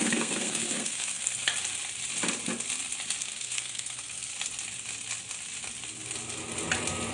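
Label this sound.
frying food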